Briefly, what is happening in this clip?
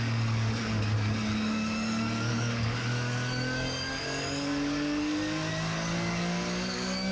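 Porsche 911 GT3 Cup race car's flat-six engine at racing speed, heard from inside the cockpit.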